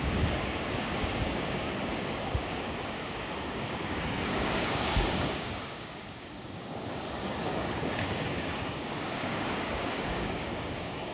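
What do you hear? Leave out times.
Ocean surf breaking and washing up the sand, with wind on the microphone.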